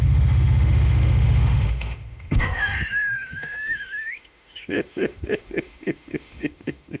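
A cruiser motorcycle engine runs loudly for about two seconds and then fades. A sharp thud comes near two and a half seconds in as the bike goes down on its side, followed by a brief high wavering tone. Then come short, evenly spaced bursts of laughter.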